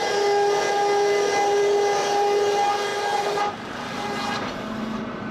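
Sawmill machinery running with a steady, high, multi-toned whine over a noisy bed; the whine drops away about three and a half seconds in, leaving a fainter, lower hum.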